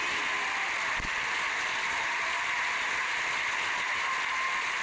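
A large audience applauding, a dense, steady clapping, with a single dull thump about a second in.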